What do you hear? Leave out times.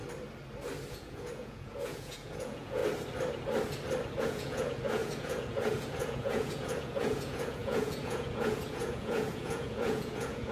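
Paper lunch container molding machine running.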